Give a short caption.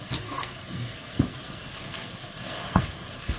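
Minced meat sizzling as it fries in a pot, a steady hiss, with a few knocks of a spoon against the pot as it is stirred and broken up.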